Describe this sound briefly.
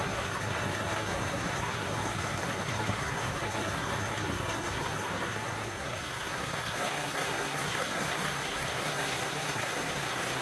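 Decorated heavy truck's diesel engine idling steadily through a split-manifold (mani-wari) exhaust.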